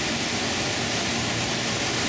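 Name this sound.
whitewater rapids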